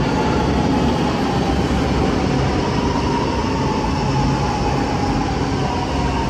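Milan Metro Line 2 (green line) train pulling into an underground station and rolling along the platform, a loud steady rumble with a faint whine over it.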